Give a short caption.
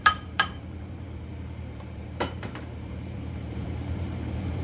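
Hammer tapping metal parts of a Yanmar 1500 front-axle portal housing: a quick run of about eight ringing strikes.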